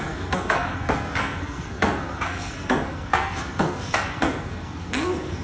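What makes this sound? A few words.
table tennis ball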